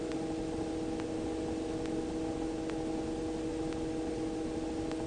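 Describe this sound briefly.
Helicopter in low, slow flight, heard from inside the cockpit: a steady loud hiss with a constant whine of several tones, unchanging throughout.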